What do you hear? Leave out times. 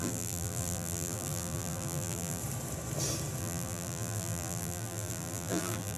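Egg sizzling steadily in an oiled rectangular tamagoyaki pan over a gas flame, with a steady low rushing noise underneath.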